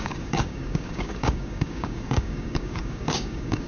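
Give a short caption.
Glossy refractor baseball cards being flipped through by hand one at a time: faint, irregular light clicks and snaps as the card edges slide off one another.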